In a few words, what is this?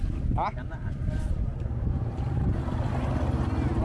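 engine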